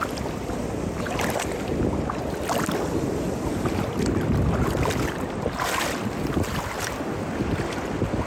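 Wind buffeting the microphone outdoors, a steady low rumbling rush with a few sharp ticks scattered through it.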